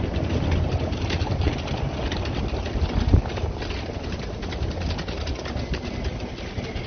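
Night street ambience: a steady low rumble of traffic and engines, with a single sharp thump about three seconds in.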